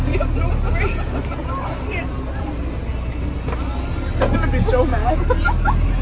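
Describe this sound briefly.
Golf carts passing slowly, with a low steady motor hum and faint voices of people around them.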